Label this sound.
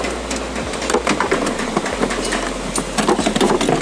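hand tools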